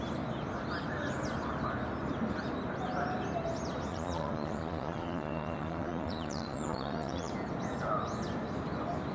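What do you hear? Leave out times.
Many small birds chirping in quick, high twitters over a steady background hiss of outdoor harbour ambience.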